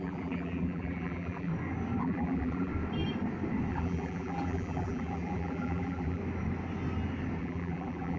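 Tata Hitachi EX210 hydraulic excavator running steadily under load, its diesel engine and hydraulics in power mode as it digs earth and swings the bucket over a tipper truck. Slightly louder for a few seconds during the dig and swing.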